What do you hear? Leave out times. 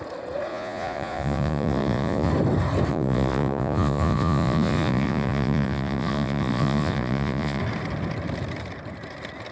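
Sur-Ron Light Bee X electric dirt bike ridden over a dirt motocross track: a loud rushing riding noise over a faint electric-motor whine.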